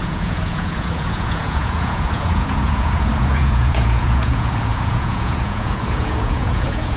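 Steady rush of water flowing at a canal dam, with a low rumble underneath and a light click about four seconds in.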